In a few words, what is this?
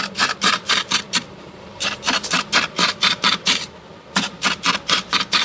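freezer frost scraping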